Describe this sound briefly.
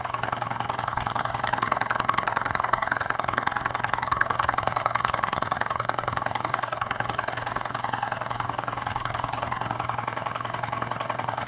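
A homemade drink-can Stirling engine fired by an alcohol burner, running fast and steadily with a rapid, even rattle from its moving parts.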